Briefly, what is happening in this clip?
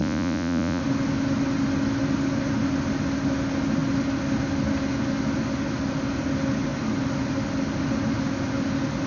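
Tram running noise heard from inside the car: a steady hum with one constant tone over a rumble, with no rise or fall in pitch.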